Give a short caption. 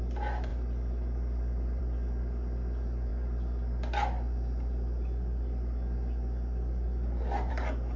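A steady low hum, with a few faint, brief scrapes and taps, about three, of a plastic spatula scooping vegetable-noodle filling from a frying pan.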